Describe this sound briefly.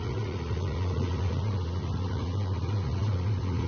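Hürlimann H-6170T tractor's diesel engine running hard at a steady pitch under load, pulling a weighted sled.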